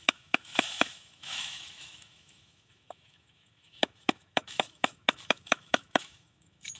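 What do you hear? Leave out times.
Machete chopping bamboo.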